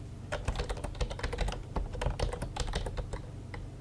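Computer keyboard typing: a run of quick, irregular key clicks starting about half a second in.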